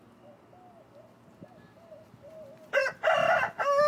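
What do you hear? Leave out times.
Cochin rooster crowing.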